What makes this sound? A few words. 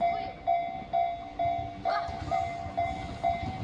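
level crossing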